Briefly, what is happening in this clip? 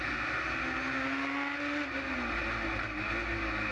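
Ford Fiesta rallycross car's engine at race pace, heard from inside the cockpit: it revs up through the gears, the pitch climbing and dropping back at each shift, again and again.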